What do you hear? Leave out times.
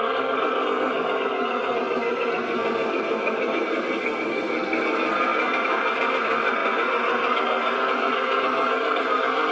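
Sound system of a large-scale B&O E8 model diesel locomotive playing a diesel engine sound while the model stands still: a steady, buzzy engine drone with little deep bass.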